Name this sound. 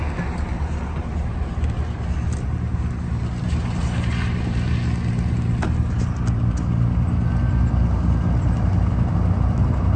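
car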